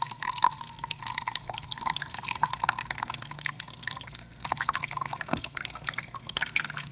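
Coconut water running from a hole punched in a green coconut into a plastic mug, a thin stream splashing and trickling into the liquid as it fills.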